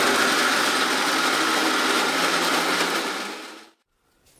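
Small electric mixer grinder running at full speed, grinding dry whole spices to powder: a loud, steady whir that starts suddenly and dies away about four seconds in.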